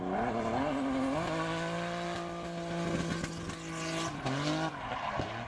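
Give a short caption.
Drift car engine revving hard and held high while the car slides through the corners, with tires squealing.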